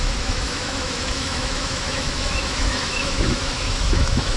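A colony of honeybees buzzing in a steady hum around their exposed comb, with low rumbling underneath.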